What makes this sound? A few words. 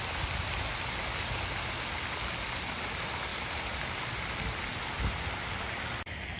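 fountain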